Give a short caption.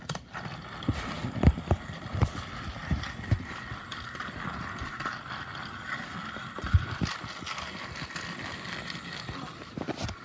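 Battery-powered Trackmaster Salty toy engine running on plastic track.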